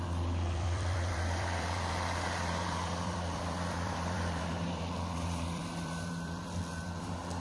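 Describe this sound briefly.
Hart 40-volt brushless 20-inch cordless push mower running as it is pushed through grass. A steady electric-motor hum with the spinning blade's rush of air, easing briefly a couple of times.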